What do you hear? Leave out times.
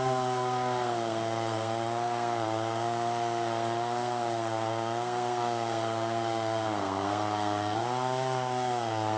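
Oleo-Mac GS 350 two-stroke chainsaw running at full throttle, cutting through a log, its pitch dipping slightly now and then as the chain loads in the wood.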